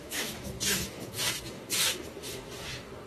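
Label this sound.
rustling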